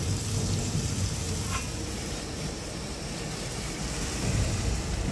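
Steady low rumble with a faint sizzle of trout frying in a pan on a propane camp stove; the rumble grows a little louder near the end.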